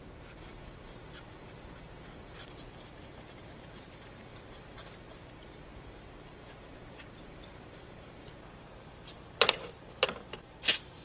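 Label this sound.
spray bottle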